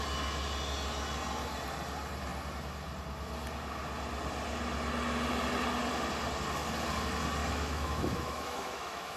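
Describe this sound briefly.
Tata Hitachi crawler excavator's diesel engine running under hydraulic load as the machine swings and digs its bucket into earth.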